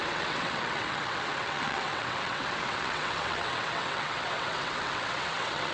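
Tractor engine running steadily under an even, unbroken noise, with faint voices in the background.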